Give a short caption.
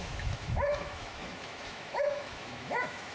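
A dog barking: about five short barks, spread unevenly.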